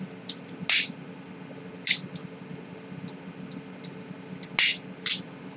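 Cigarette lighter clicked as a cigarette is lit: four sharp clicks, two about a second apart, then a pause and two more in quick succession near the end.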